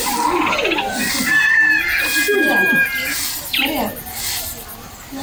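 Birds and farmyard fowl calling in short pitched calls, a few held as steady whistles near the middle. Beneath them, the soft repeated swish of a grass broom sweeping bare dirt.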